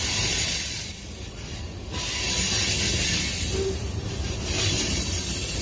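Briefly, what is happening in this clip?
Freight cars of a Union Pacific manifest train, mostly tank cars, rolling past close by.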